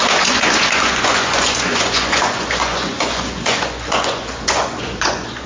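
Audience applause that tapers off, thinning to scattered single claps toward the end.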